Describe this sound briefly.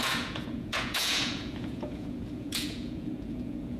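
M4 carbine firing on an indoor range.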